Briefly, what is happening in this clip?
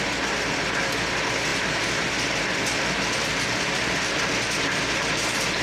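Handheld torch lighter's flame hissing steadily as it heats heat-shrink tubing on a soldered wire joint. A few faint ticks sound over the hiss.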